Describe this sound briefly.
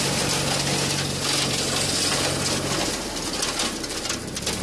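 Tractor engine running steadily while its PTO-driven flail mulcher shreds birch saplings and brush, with crackling and rattling as wood is hit and thrown against the housing, louder in spells.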